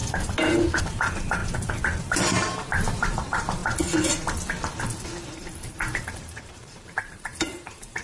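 Gujiya deep-frying in hot oil: soft crackling and popping from the oil, thinning out toward the end, with a few light knocks of a perforated steel skimmer against the pan as the fried pieces are lifted out.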